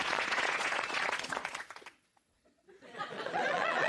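Sitcom studio audience applauding, dying away about two seconds in. After a short hush, a voice with a bending, wavering pitch starts about three seconds in.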